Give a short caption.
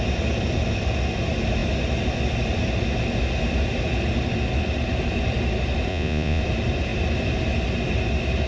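A-10 Thunderbolt II cockpit noise in flight: a steady heavy rumble of the engines and rushing air heard from inside the cockpit.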